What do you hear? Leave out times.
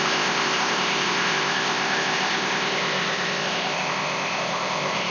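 Paramotor engine and propeller of a powered paraglider running steadily at climbing power in flight: an even drone over a fine hiss.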